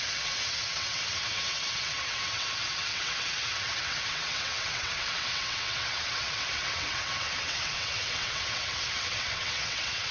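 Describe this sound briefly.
Antonov An-124-100M's four Progress D-18T turbofans running at taxi power as the freighter rolls on the ground: a loud, steady jet whine with a constant high tone over a low rumble.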